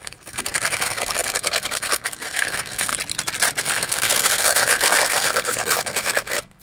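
Plastic spice-powder sachets crinkling and rustling in the hands as they are emptied onto a steel plate: an irregular, crackly rustle that stops abruptly near the end.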